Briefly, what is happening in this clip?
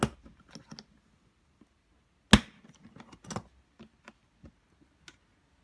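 DeWALT plastic tool case being opened and unpacked.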